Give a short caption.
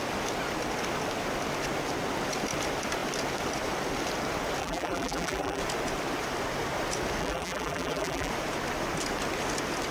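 Steady rush of a shallow river flowing over gravel, with scattered light ticks.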